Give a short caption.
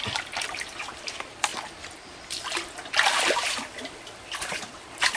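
Shallow water splashing and trickling in irregular bursts.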